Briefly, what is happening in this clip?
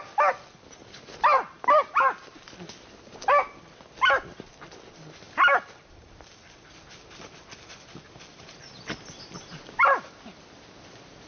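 Beagles baying with short, repeated barks: the hounds giving tongue on a rabbit's scent line.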